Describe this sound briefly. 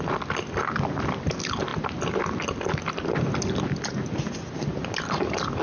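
Close-miked chewing of a mouthful of spicy kimchi pasta: a dense, irregular stream of small mouth clicks and smacks.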